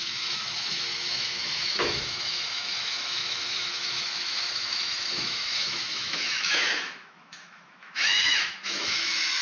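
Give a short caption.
Small electric motors and gear trains of a LEGO Technic tracked RC straddle carrier whirring as it drives. It runs in starts and stops: a few short bursts early.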